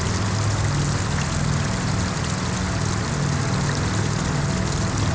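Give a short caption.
Small garden-pond waterfall splashing steadily into the pond, with a low rumble underneath.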